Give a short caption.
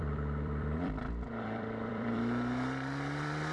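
Fiat Abarth 595's 1.4-litre turbocharged four-cylinder exhaust heard at the tailpipe: running at low revs with the pitch stepping through several gear changes.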